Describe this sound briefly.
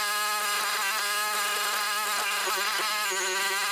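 Bobcat 743 skid steer's engine running steadily with a buzzy drone that wavers slightly in pitch, as the machine works a stump bucket against a large stump it cannot pull.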